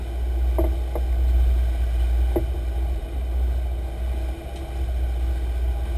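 Sportfishing boat running under way: a steady deep rumble from the engines and the moving boat, with a faint steady hum. A few light clicks come about a half and two and a half seconds in.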